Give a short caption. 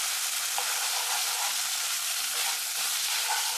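Chopped onion, capsicum and green chilli sizzling in hot oil with tomato and soy sauce in a nonstick pan, stirred with a wooden spatula.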